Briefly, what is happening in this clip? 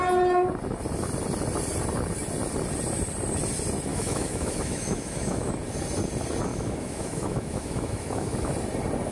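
Passenger express train running on the rails with a steady rumble and wheel clatter.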